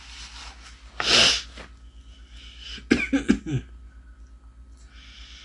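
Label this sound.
cough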